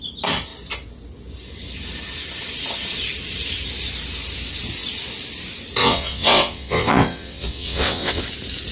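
Butter sizzling on a hot electric griddle, a steady hiss that starts about one and a half seconds in. A few sharp utensil knocks come in the middle.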